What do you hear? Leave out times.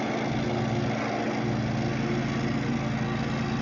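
Engine of a remote-controlled tracked slope mower running steadily as the machine drives across a grass slope and cuts.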